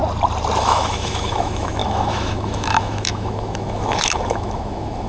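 Shallow river water sloshing and splashing around a wading angler's legs as a hooked smallmouth bass is brought in, over a steady low rumble. Three brief sharp sounds come between about two and a half and four seconds in.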